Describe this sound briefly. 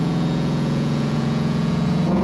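Lexus IS F's 5.0-litre V8, fitted with long-tube headers, a tuned intake and an Xforce Varex exhaust, revving hard under load on a chassis dyno.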